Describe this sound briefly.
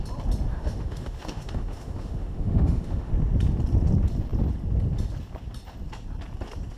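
A mountain bike ridden fast down a dirt trail, heard from the rider's own camera: a steady rumble of wind and tyres on dirt with the bike clattering and rattling over bumps.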